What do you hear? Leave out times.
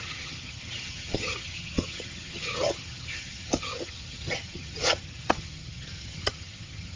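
Metal slotted spoon stirring and scraping a frying tomato masala in a metal kadai, with sharp clinks of the spoon against the pan, over a steady sizzle.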